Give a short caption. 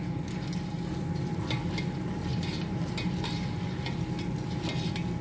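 Popcorn kernels stirred with a metal skimmer in a stainless steel pot, rattling and scraping against the steel, with sharp pops as kernels burst in the heat. A steady low hum runs underneath.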